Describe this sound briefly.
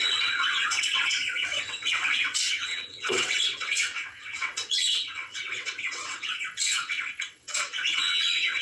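Pet budgerigars chirping and chattering without a break, a busy warble of short sharp notes and squawks.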